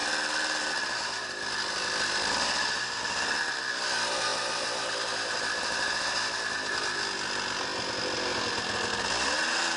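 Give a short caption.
Honda Odyssey FL350R's single-cylinder four-stroke engine running hard, its pitch rising and falling repeatedly as the throttle is opened and eased off.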